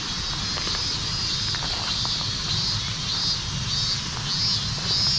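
Cicadas calling from the surrounding trees in a high, pulsing buzz that repeats about twice a second and grows clearer toward the end, over a steady low rumble.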